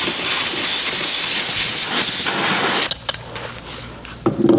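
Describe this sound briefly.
Compressed air hissing loudly from an air hose, blowing grass and dust out of a mower deck's spindle housing.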